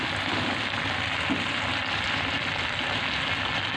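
Chopped chillies, shallots and sweet soy sauce sizzling steadily in hot oil in a wok, stirred and scraped with a metal slotted spatula.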